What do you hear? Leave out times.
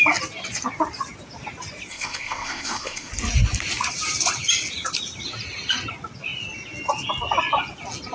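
Chickens clucking in short, scattered calls.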